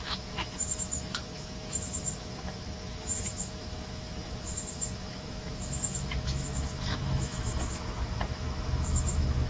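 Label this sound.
insect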